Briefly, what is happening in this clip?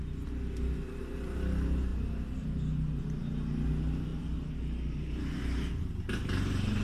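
A steady low engine rumble from a running vehicle, with a few light clicks from parts being handled.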